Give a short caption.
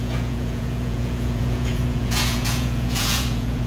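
Restaurant room tone: a steady low machine hum.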